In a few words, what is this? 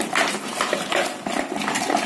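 whisk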